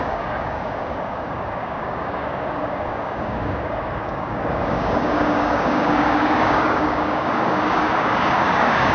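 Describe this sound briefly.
Road traffic on a dual carriageway.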